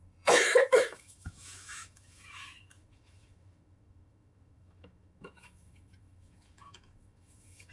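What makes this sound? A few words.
cough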